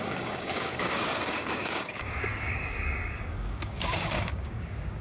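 Shopping cart rattling as it is pushed across pavement. After a low rumble sets in, there are two sharp knocks of groceries being set down on a wooden cabinet floor.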